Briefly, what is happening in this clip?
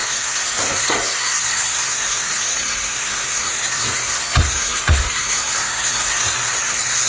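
Sous-vide ribeye steak sizzling steadily as it sears in very hot oil in a cast-iron skillet.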